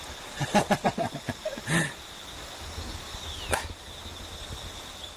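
Steady high trilling of evening insects, such as crickets. About half a second in comes a quick run of sharp clicks and knocks, followed by a short falling whistle a little after the middle; the sound fades out at the end.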